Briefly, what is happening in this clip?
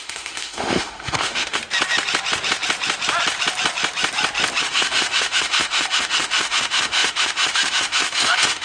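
Airsoft rifle firing on full auto.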